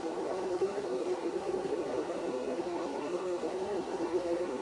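Kool Glide induction carpet seaming tool running, a steady hum with one constant tone over a hiss, as it heats the seaming tape under a carpet patch to bond it.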